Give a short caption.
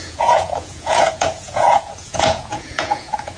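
Triumph clutch spring nut being turned down its stud with a T-handle slotted nut tool.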